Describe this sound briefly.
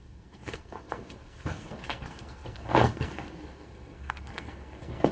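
Scattered taps, knocks and rustles from a racing pigeon being handled and turned over in the hands.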